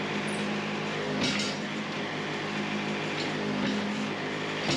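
Wood-Mizer LT70 sawmill running steadily, with two sharp metallic clanks, about one and a half seconds in and near the end, as the cant is handled on the mill bed.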